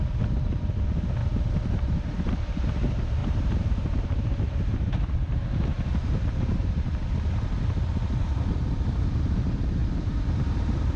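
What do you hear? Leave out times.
BMW R1150GS boxer-twin motorcycle riding at steady speed, buried under heavy wind buffeting on the microphone. Its faint engine note drifts slowly down and back up in pitch.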